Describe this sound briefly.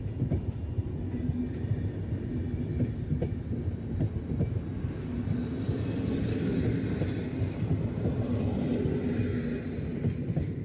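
Intercity passenger train behind an EP07 electric locomotive pulling into a station, its carriages rolling past with a continuous rumble and wheels clicking rapidly over rail joints and points.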